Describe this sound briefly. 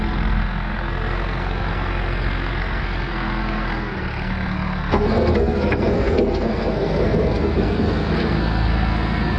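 1979 Allis-Chalmers 715B backhoe's diesel engine running.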